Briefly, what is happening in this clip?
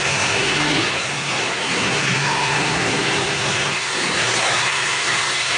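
Corded Ryobi jigsaw cutting through plywood, its motor running in long stretches.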